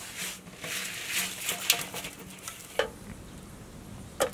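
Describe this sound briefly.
A load of raw prawns tipped out of an aluminium basin onto a steel platter.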